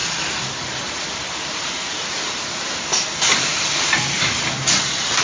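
PE-film shrink-wrap packaging machine running: a steady hiss over a low hum, with several sharp clacks from about halfway through.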